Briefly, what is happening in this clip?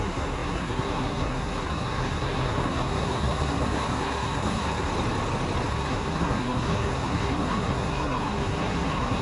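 Scania R420 tractor unit's 420 hp turbocharged straight-six diesel engine idling steadily.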